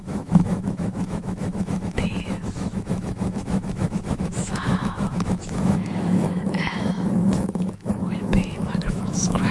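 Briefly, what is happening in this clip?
Long fingernails scratching and rubbing fast over a sponge foam cover right on a microphone, a dense, continuous scratchy rustle with a deep pulsing rumble underneath.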